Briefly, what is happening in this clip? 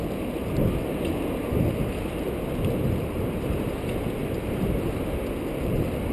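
Wind buffeting the microphone on a moving bicycle, mixed with the rumble of the tyres on the paved trail.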